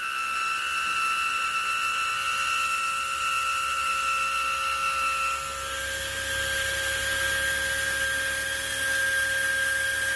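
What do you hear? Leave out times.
End mill on a Tormach PCNC 770 CNC mill cutting a large hole in a metal plate, with a steady high-pitched squeal from the cut.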